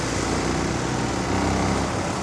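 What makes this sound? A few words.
motorcycle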